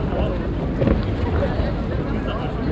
Neuss, Deutschland - museums island hombroich, langen founation, sky event
On the meadow in front of the Langen Foundation during the sky event of Otto Piene. The sound of people walking and talking while the event preparation - long helium filled plastic tubes lifted in the air swinging in the wind and the sound as a new tubes gots filled with helium. In beween distorton signals by mobile phones.
soundmap d - social ambiences, topographic field recordings and art spaces
Neuss, Germany